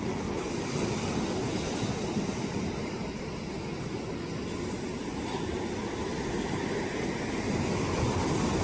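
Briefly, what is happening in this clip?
Heavy storm surf breaking and churning: a loud, continuous low rush that swells and eases as the waves come in.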